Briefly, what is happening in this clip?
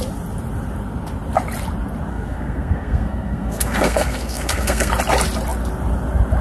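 Water splashing as a diving water bird breaks the surface.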